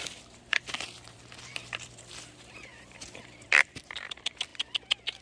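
Footsteps on forest-floor leaf litter and twigs: irregular crackles and snaps, thickest near the end, with one sharp louder snap about three and a half seconds in.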